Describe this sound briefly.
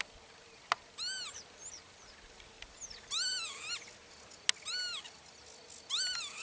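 Northern lapwings flying overhead and calling again and again.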